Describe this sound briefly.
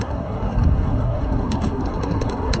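Electric scooter riding over pavement: a steady low rumble of tyres and wind on the microphone, with frequent sharp rattling clicks.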